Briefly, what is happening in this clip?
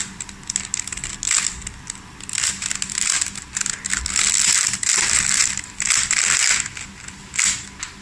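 A 3x3 Rubik's cube being turned by hand: quick runs of plastic clicking and scraping as its layers rotate, coming in bursts with short pauses between.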